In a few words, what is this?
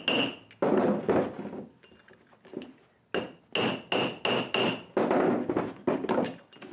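hammer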